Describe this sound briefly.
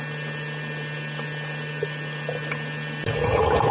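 Underwater camera audio: a steady electrical hum.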